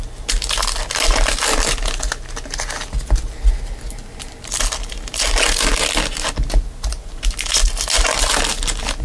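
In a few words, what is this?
card pack wrapper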